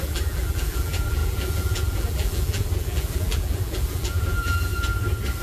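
Disneyland Railroad train running, heard from a passenger car: a steady low rumble with the wheels clicking over the rail joints about three times a second. A thin high wheel squeal sounds twice, about a second in and again near the end.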